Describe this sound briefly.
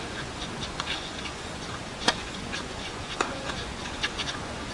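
Tennis serve and rally.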